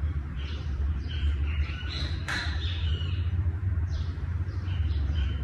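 Birds chirping faintly in the background, a short call repeated every second or two, over a low steady hum. A single sharp click about two and a half seconds in.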